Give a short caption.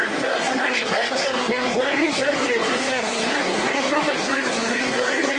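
Several USAC midget race cars racing on a dirt oval. Their engines overlap as a loud, continuous sound, each pitch repeatedly rising and falling as the cars throttle up and back off through the corners.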